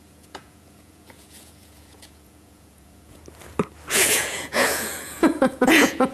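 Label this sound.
laughter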